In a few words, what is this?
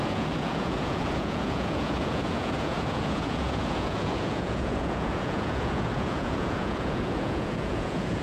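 stream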